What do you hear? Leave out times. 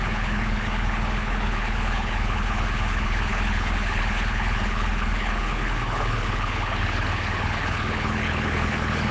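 2016 BMW R1200GS's liquid-cooled boxer twin idling steadily.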